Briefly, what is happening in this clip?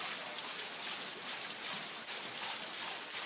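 Running water splashing and trickling steadily into a rocky fish display pool.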